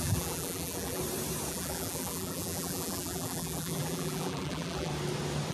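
Aerosol spray paint can hissing steadily as the nozzle is held down over a table top, then cutting off about four and a half seconds in.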